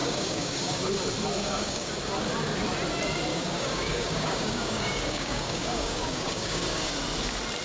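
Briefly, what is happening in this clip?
Steady crackling clatter of small plastic balls rattling and dropping through motorized LEGO Technic ball-moving modules, over background chatter of people.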